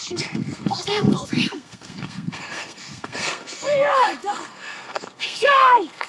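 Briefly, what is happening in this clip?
Children giving several short, high-pitched yells and cries with no clear words. Scuffing and knocking noises come between the cries.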